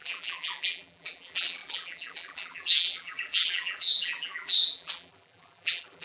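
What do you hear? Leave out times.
Pet parrots chirping.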